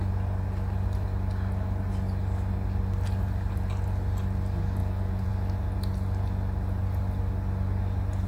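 A steady low hum throughout, with soft chewing and mouth clicks from eating fried chicken by hand over it.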